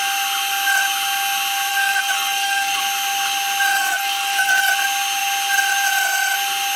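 400 W toolpost-grinder spindle running at speed with a steady high whine while its grinding wheel is dressed by a diamond dressing tool, with a scratchy hiss that comes and goes. The sound cuts off suddenly near the end.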